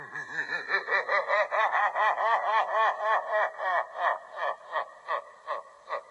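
Menacing villain laughter, a long run of 'ha' syllables about three a second that slows and grows quieter toward the end, then cuts off abruptly.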